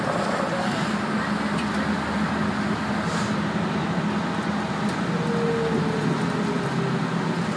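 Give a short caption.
City route bus under way, heard from inside the cabin.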